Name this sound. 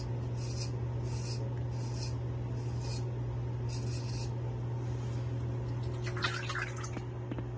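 straight razor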